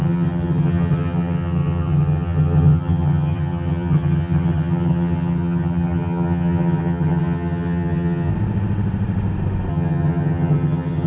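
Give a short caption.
2020 Yamaha YZF-R6's inline-four engine running at steady cruising revs while ridden.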